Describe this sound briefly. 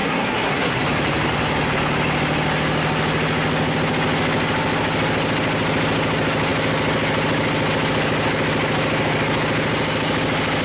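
A bandsaw sawmill running steadily as its band blade cuts lengthwise through a large log: a constant machine drone with a steady hum under the hiss of the blade in the wood.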